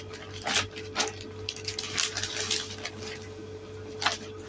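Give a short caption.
Plastic shopping bag and wrapping crinkling and rustling in irregular bursts as they are handled, folded and unwrapped by hand, over a steady faint hum.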